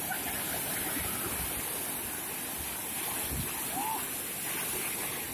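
Surf of a rough sea in a small storm: waves breaking and washing in a steady rushing noise, with low swells of rumble.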